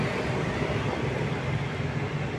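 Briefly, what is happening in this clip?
Background road traffic.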